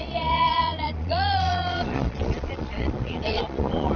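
A young female voice in two long drawn-out, sung-like calls, the second sliding up in pitch before it holds, then wind rumbling on the microphone with a few brief voice fragments.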